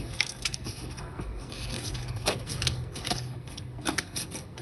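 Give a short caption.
A sheet of paper being folded and creased by hand.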